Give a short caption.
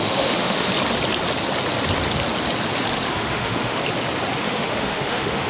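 Shallow mountain stream running over rocks: a steady, even rush of water.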